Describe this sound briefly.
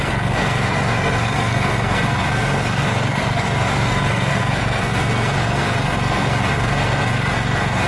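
Small engine of a homemade hydraulic water-well drilling rig running steadily under load, with an even low throb.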